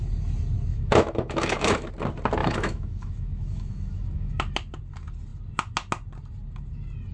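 Plastic action figures being handled over a clear plastic packaging tray: a burst of crinkling and clicking about a second in, then a few separate clicks.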